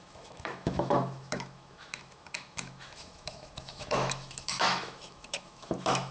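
Small screwdriver tightening the metal terminal screws of a plastic alarm contact, with scattered light clicks and small knocks as wire ends are wrapped round the terminals, and a louder clatter near the end.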